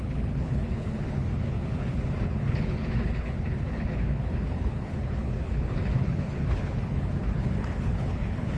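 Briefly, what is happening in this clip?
Volvo D8K 350 hp inline-six diesel and Voith DIWA.6 automatic driveline of an articulated city bus, heard from inside the passenger cabin as a steady low drone while the bus drives along, with road noise mixed in.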